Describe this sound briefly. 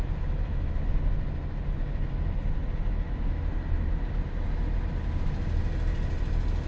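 Scania K113CLB coach's rear-mounted straight-six diesel droning steadily at cruise with road and tyre noise, heard inside the passenger cabin. A faint steady whine rides over the drone.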